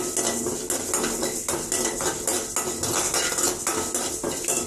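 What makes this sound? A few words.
spoon stirring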